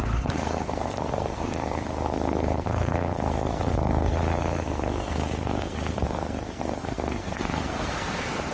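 Scottish Fold kitten purring steadily right at the microphone, with a louder rustle of fur brushing against it about three and a half seconds in.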